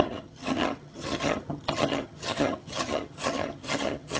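Knife chopping green peppers on a wooden cutting board: a steady run of strokes, about two or three a second, each a short scrape and knock of the blade on the wood.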